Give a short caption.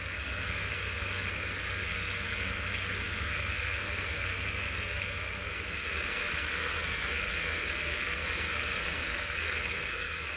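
Yak-52's nine-cylinder M-14P radial engine and propeller running through the takeoff run and climb, with air rushing over a wing-mounted microphone.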